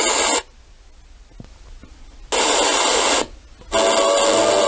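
FM radio of a small TG-184 Bluetooth speaker-radio playing through its own speaker in short bursts of about a second. Hissy radio sound cuts in and out with brief silent gaps, three times.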